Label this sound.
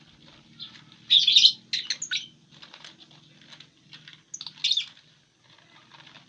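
lovebird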